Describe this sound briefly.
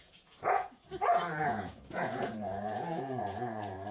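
Dog vocalizing.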